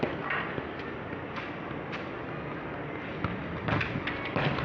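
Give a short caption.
Football juggled with the feet.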